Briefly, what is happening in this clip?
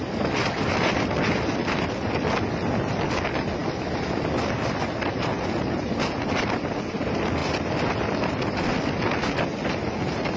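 Mil Mi-17 transport helicopter hovering low overhead: a loud, steady rush of rotor and turbine noise, with rotor downwash buffeting the microphone.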